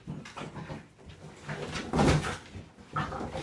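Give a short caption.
French bulldog ripping and chewing a cardboard box: repeated, irregular tearing and crumpling of cardboard, mixed with the dog's own vocal noises.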